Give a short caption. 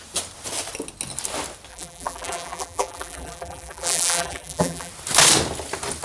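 Footsteps crunching over rubble, broken boards and scattered paper, with small knocks and crinkles as debris shifts underfoot.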